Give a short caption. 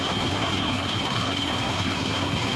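Steady drone of a ferry's engines and machinery.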